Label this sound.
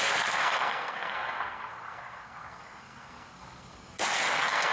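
rifle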